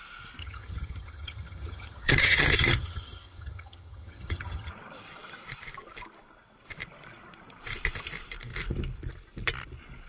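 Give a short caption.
Muffled underwater sound through a camera housing: water noise and short hissy bubbling patches.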